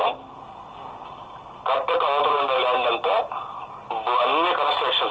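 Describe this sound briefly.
Speech only: a man talking in Telugu, played from a laptop's speaker, sounding thin like a radio.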